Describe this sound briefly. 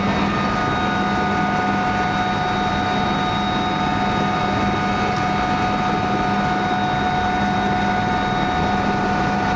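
Helicopter turbine engine and rotor running steadily while the helicopter sits on the pad before lift-off, heard from inside the cabin: a constant whine of several high tones over a dense rushing noise.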